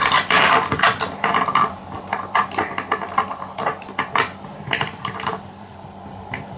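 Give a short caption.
K'nex plastic rods and connectors clicking and snapping together, with pieces knocking on a wooden tabletop. The sharp clicks come in clusters.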